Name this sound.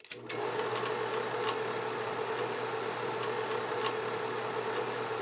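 film projector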